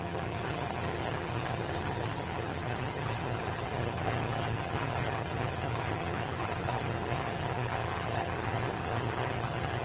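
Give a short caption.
Truck-mounted borewell drilling rig running under load: a loud, steady drone from the engine and compressor, blowing water and rock cuttings up out of the bore.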